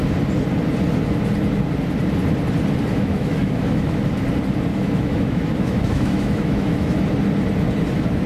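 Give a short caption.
Steady low cabin rumble inside an Airbus A350-900 as it taxis, with a faint steady whine above it.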